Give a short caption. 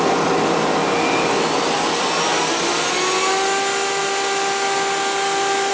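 Shop dust collector running with a steady whine.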